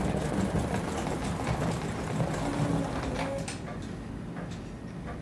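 Hornby 00-gauge live steam model locomotive running on the track with a hiss and a rapid small mechanical rattle, dying down about three and a half seconds in.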